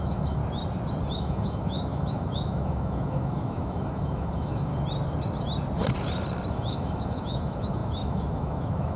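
A golf iron strikes the ball with one sharp crack about six seconds in. Behind it, small birds keep repeating short rising chirps.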